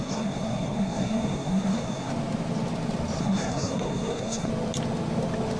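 Semi-truck diesel engine running steadily, heard from inside the cab as the truck moves off, with a couple of light clicks near the end.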